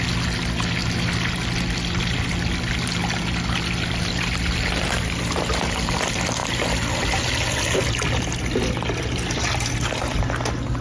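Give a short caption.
Cold water from a garden hose wand pouring steadily into a pot of water, shocking a freshly boiled crab.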